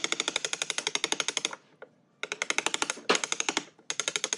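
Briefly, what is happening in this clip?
Hand wood chisel cutting out a notch in a timber beam: bursts of rapid, even clicking as the blade chops through the wood fibres.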